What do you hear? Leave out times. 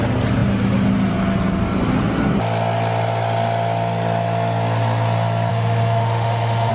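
Street sweeper running: a loud, steady machine drone with a wide hiss.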